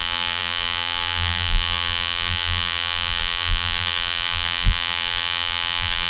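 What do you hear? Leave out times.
Band sawmill running steadily between cuts, the blade spinning free with a constant hiss and whine, with a few dull knocks and thuds as the carriage and timber are handled.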